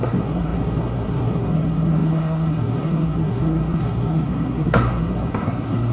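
Steady low hum of supermarket freezer cases. About five seconds in there is a sharp knock, with a lighter one just after, as a glass freezer door swings shut.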